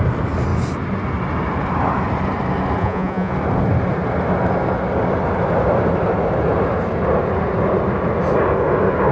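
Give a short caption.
Airbus A350's Rolls-Royce Trent XWB jet engines at takeoff power.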